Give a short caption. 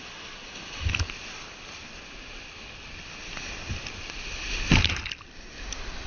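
Whitewater rapids rushing steadily around a kayak, with a few sharp splashes of water against the camera.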